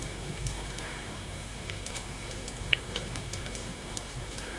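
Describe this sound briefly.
A few clicks of a computer mouse over near silence.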